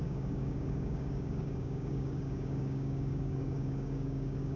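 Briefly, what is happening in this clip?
Helicopter in flight: a loud, steady drone of rotor and engine.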